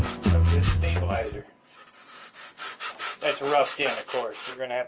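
Sandpaper rubbed by hand along the edge of a wooden model-airplane tail piece, in quick short strokes, several a second, rounding the edge. A loud low hum plays under the first stretch and cuts off suddenly under one and a half seconds in.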